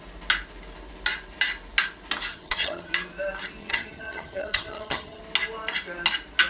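A metal spoon stirring raisins fried in butter around a metal frying pan, with repeated irregular clinks and scrapes against the pan.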